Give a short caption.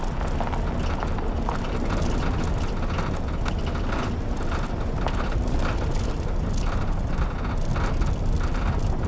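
Toyota Veloz driving over a rough dirt track, heard from a roof-mounted camera: a steady low road rumble with frequent small knocks and rattles as the car rides over the bumps.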